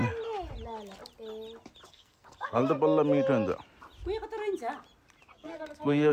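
Domestic chickens clucking, with three loud, drawn-out calls: one at the start, one about two and a half seconds in and one near the end.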